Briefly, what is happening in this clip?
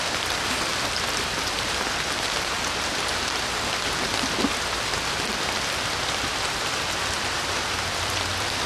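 Steady rain falling on leaves and grass: an even hiss with scattered drop ticks.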